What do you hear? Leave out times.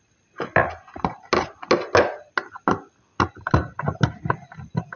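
Handling noise from wiring work on a plastic switch board.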